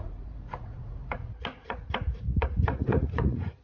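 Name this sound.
knife chopping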